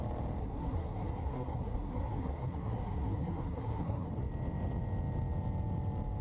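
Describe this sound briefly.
Vehicle engine running under road noise while driving.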